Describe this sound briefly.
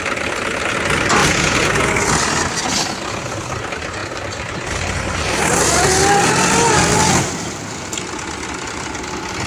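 Diesel tractor engine running steadily at low revs.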